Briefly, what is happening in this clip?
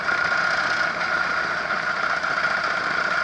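Harley-Davidson Electra Glide's air-cooled V-twin engine running under way, heard close up with steady wind and road noise.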